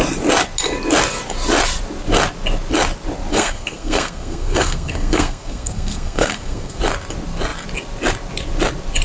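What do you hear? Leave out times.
Close-up mouth sounds of chewing a mouthful of dry toasted black and hulled white sesame seeds.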